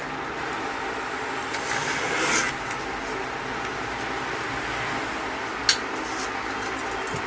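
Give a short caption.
Iron stand parts being handled on a wooden workbench: a couple of short metal scrapes.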